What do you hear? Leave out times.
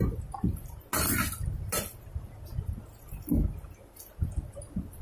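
Fingers mixing rice and fish curry on a steel plate, with light clinks and scrapes against the metal, and chewing of a mouthful.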